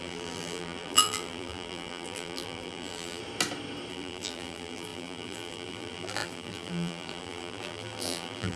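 A metal spoon clinking against a ceramic plate a few times, spread-out light clinks with quiet handling of the food between them.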